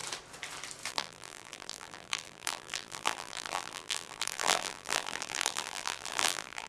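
Plastic bubble mailer being torn open and handled: irregular crinkling and crackling of the plastic, thinning out near the end as the packet inside is pulled free.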